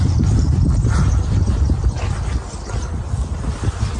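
Footsteps on a paved cemetery path, uneven light steps, with wind rumbling on the microphone; the sound fades toward the end.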